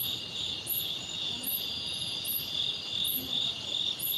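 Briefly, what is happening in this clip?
Night chorus of crickets and other insects: a steady, fast-pulsing trill.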